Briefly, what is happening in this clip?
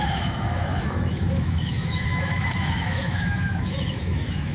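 Hungry kittens about six weeks old mewing.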